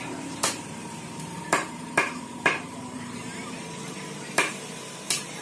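A large knife chopping raw chicken on a thick wooden log chopping block: six sharp chops at uneven intervals.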